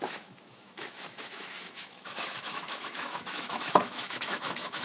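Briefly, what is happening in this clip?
A cloth rubbing and wiping over an amplifier's circuit board, a rustling scrub broken by small clicks.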